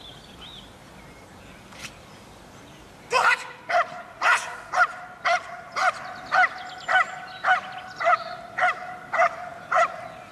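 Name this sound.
dog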